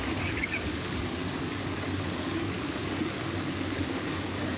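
Stream water rushing and splashing over a small rocky cascade, a steady loud rush.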